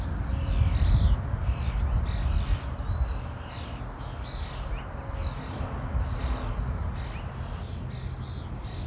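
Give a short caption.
Birds calling with many short, repeated chirps.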